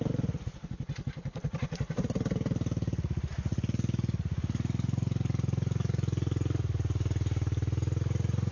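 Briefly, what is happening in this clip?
Honda ATV's single-cylinder four-stroke engine running as the quad is ridden through a flooded mud trail.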